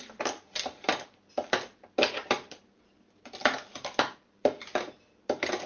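A spoon scraping and knocking against the side of a clear food-processor bowl in irregular strokes as whipped cream is stirred into crushed frozen strawberries, with a brief pause about three seconds in.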